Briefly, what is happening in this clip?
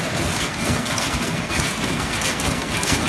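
1939 Ruston Hornsby HRX size 3 single-cylinder horizontal stationary diesel engine running steadily, with a continuous mechanical clatter over a low rumble.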